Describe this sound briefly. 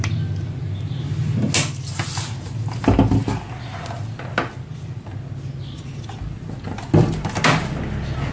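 A steady low hum with scattered sharp clicks and knocks.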